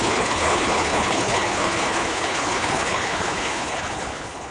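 DB Regio class 440 (Alstom Coradia Continental) electric multiple unit passing at speed, a steady rushing rolling noise with a faint high whine in the middle, fading away near the end.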